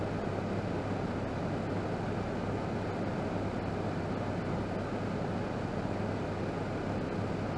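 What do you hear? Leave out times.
Small electric fan heater running, its blower giving a steady, even rush of air with a low hum underneath.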